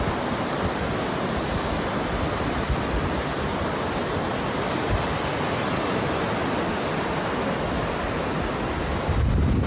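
Surf breaking and washing onto a sandy beach, a steady rush of waves, with wind blowing across the microphone. A brief louder low rumble near the end.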